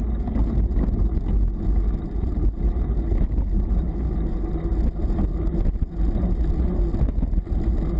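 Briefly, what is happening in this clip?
Mountain bike ridden fast over a bumpy dirt forest track, heard through the rider's camera: a loud, constant low rumble of wind and road buffeting on the microphone.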